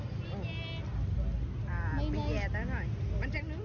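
Nearby voices talking in short bursts over a steady low rumble of crowd and event noise.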